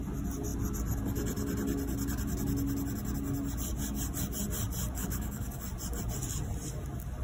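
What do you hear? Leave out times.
Colored pencil scratching faintly on paper in quick, irregular shading strokes, with a faint steady low hum underneath.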